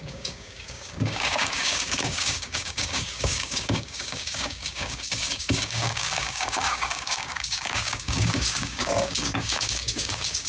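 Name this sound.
paper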